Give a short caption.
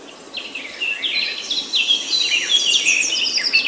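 Songbirds singing: phrases of fast, high chirping notes, alternating with a high buzzy trill, with short lulls between phrases.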